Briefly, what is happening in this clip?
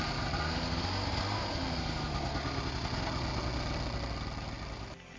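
Ski-Doo snowmobile engine running and revving as the sled is driven up a loading ramp into a pickup truck bed, its pitch rising and falling with the throttle.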